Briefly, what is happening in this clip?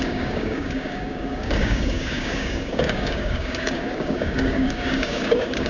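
Mountain bike rolling along a sandy dirt trail: steady tyre and riding noise with a faint wavering hum and scattered clicks and rattles over bumps.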